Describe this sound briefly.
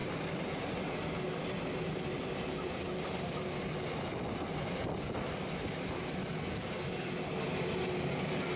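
A long freight train of loaded container wagons rolling steadily past, steel wheels running on the rails. Over it is a high-pitched shrill that holds steady for long stretches and breaks into rapid regular pulses at times.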